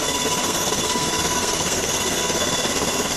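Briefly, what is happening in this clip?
Helicopter noise: a steady engine and rotor drone with a constant high turbine whine, unchanging throughout.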